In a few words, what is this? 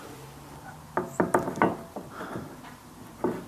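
mounting plate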